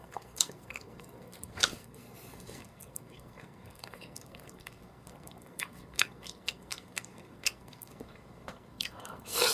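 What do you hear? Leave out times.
A person eating close to the microphone: chewing with sharp, separate wet mouth clicks.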